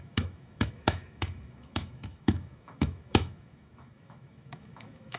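A hard-boiled egg tapped repeatedly against a hard floor to crack its shell: sharp taps about three a second, stopping about three seconds in, with a few faint taps near the end.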